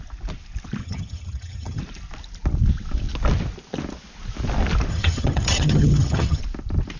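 Wind buffeting the microphone and small waves slapping an inflatable boat, with a run of clicks and rustles from about two and a half to five and a half seconds in as a perch is swung aboard and handled; the loudest moment comes near five and a half seconds in.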